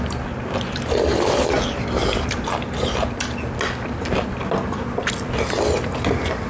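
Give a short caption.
People eating at the table: chewing.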